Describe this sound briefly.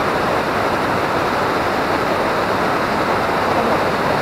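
Waterfall dropping down a cliff into its plunge pool: a steady, even rush of falling water.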